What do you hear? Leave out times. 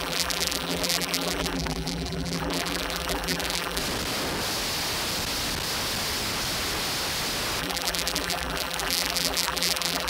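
Loud, steady wind rush buffeting the microphone of a 2005 BMW F650CS motorcycle cruising at highway speed, mixed with the bike's running and road noise.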